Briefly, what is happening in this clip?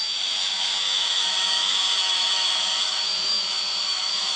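A short beep.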